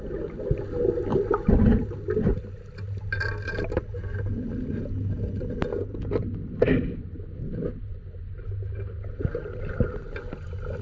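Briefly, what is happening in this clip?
Muffled underwater water noise heard through a submerged camera, gurgling and sloshing, with a low steady hum and frequent knocks and scrapes.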